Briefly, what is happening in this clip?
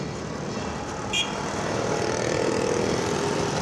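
Steady road-traffic noise with vehicle horns sounding.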